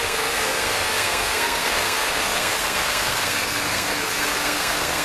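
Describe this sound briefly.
Steady, loud rush of a waterfall, water tumbling in a white-water cascade.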